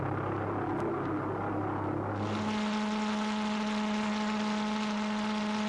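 V-1 flying bomb's Argus pulsejet buzzing steadily and loudly in flight. It starts as a low drone, then about halfway through changes abruptly to a higher-pitched buzz with more hiss.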